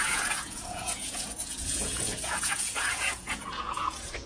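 Water from a hose nozzle spraying and spattering against a motorcycle's rear wheel and underside, washing off mud.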